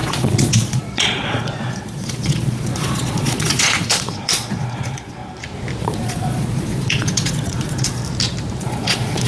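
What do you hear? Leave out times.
Large shell-on shrimp being peeled and pulled apart by hand.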